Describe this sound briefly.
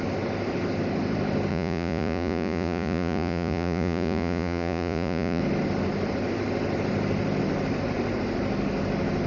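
Diesel multiple unit running, a steady engine and rolling drone with a slow repeating beat.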